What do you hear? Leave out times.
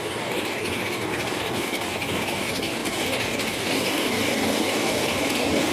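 Airboat engine and propeller running under way, a loud steady drone mixed with rushing wind and water noise.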